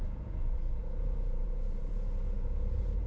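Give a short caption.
Scania S500's V8 diesel engine running as the truck drives slowly, heard from inside the cab.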